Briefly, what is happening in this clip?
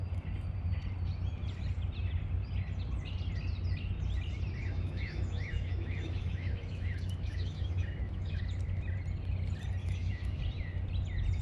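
Several songbirds chirping and singing.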